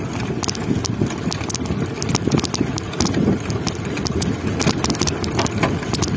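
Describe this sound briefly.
Road noise from a moving bike.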